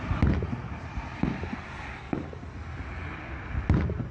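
Aerial firework shells bursting, four sharp booms in a few seconds, the loudest about half a second in and near the end.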